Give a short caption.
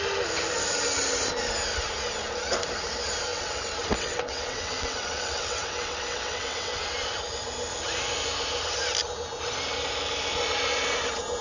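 Small electric motors and gearing of a Huina 1593 radio-controlled model excavator whirring as the boom, arm and bucket move, the pitch rising and falling with each movement over a steady hum, with a few sharp clicks.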